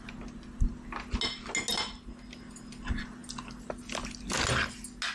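A metal spoon clinking and scraping against a metal cooking pot as chunks of strawberry and other fruit are stirred into sugar syrup, in a few separate clatters over a steady low hum.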